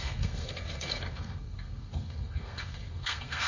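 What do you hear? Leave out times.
Metal links of a motorcycle roller drive chain clicking lightly as the chain is handled and fed onto the front sprocket.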